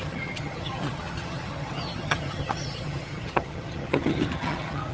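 A few light clicks and taps of a metal spoon against a plastic cup and dishes, over a steady low rumble of background noise.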